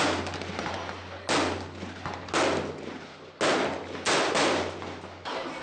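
Rifle gunfire on an outdoor shooting range: about six sharp shots at uneven spacing, roughly a second apart, each with a short ringing tail.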